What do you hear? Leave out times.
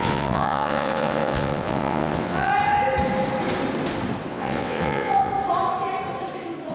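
Players' voices calling out in a large, echoing sports hall, with several thuds of a football being hand-passed, caught and bounced on the wooden floor.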